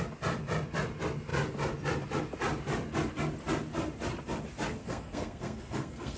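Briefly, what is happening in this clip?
Steam locomotive working past with a train of cars: rapid, steady rhythmic chuffing that grows louder as it nears and passes.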